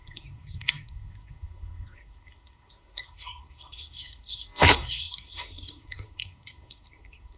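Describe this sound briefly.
A stray tabby cat crunching dry kibble: scattered crisp clicks and crunches.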